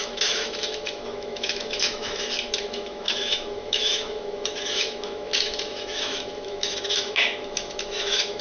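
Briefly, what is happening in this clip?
Y-shaped vegetable peeler scraping the skin off a raw potato in quick, repeated short strokes, over a steady background hum.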